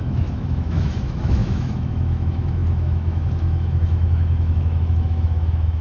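Alexander Dennis Enviro400 double-decker bus under way, heard from the upper deck: a steady low engine drone with road noise, the bus now running on diesel alone after conversion from hybrid. A short rush of noise about half a second in.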